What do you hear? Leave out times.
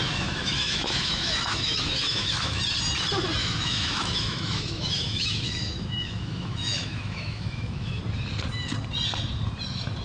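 Outdoor ambience: a steady low rumble with faint high chirping calls and scattered light clicks.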